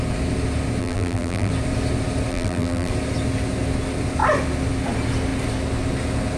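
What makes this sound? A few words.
ambient noise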